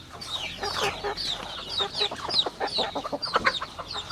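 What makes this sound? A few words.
chicken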